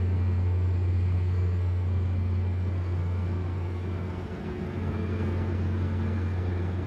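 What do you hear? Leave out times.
Electric drives of a 100-ton double-girder overhead crane running as the bridge travels.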